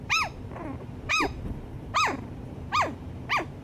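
Shih Tzu barking: about six short, high-pitched barks, about a second apart at first and coming quicker toward the end.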